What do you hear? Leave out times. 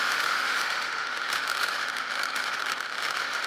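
In-car sound of a 360 winged sprint car's V8 running hard at racing speed, loud and continuous.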